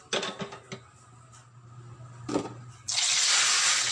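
A few knocks and clinks from a glass lid being lifted off a stainless steel pot. About three seconds in, a loud, steady sizzle starts: tilapia frying in oil in a wok.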